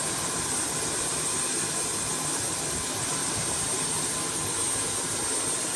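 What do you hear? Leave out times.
Light turbine helicopter running on the ground: a steady turbine whine with a thin high tone over an even rushing noise.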